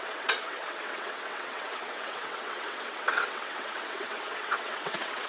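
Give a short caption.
Steady rush of flowing water, like a stream.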